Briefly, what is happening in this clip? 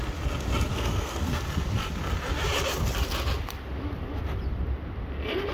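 Traxxas TRX-4 scale RC crawler's electric motor and geartrain whirring as it crawls slowly over rocks, its tyres scraping and crunching on stone and dirt, with a low rumble of wind on the microphone.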